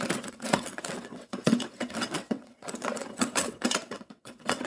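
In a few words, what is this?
tools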